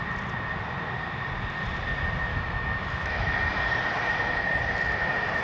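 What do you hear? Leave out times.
Jet engine of a taxiing F-16C Fighting Falcon, a General Electric F110, running at taxi power: a steady high whine over a low rumble.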